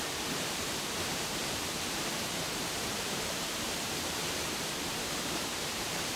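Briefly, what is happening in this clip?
Waterfall's falling water rushing steadily.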